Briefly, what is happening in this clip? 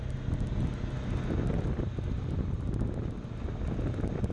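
Side-by-side utility vehicle's engine running steadily as it drives along a gravel dirt road, heard from the open cab, with wind on the microphone.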